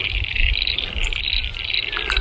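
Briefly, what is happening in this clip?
A steady, high-pitched chorus of frogs calling without a break.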